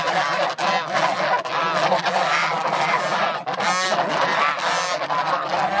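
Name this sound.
goose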